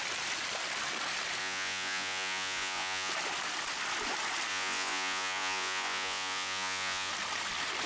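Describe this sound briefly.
Fountain jets splashing steadily into a shallow pool, a constant rush of falling water, with a few sharper splashes from a dog wading through the water.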